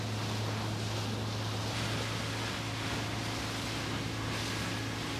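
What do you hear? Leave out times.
Motorboat engine running at a steady drone, with water rushing past the hull and wind buffeting the microphone.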